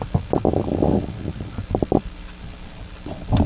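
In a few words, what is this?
knocks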